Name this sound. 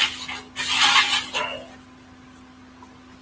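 raffle tickets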